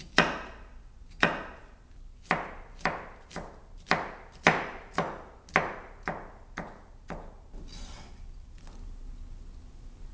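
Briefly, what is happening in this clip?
Kitchen knife chopping on a wooden cutting board.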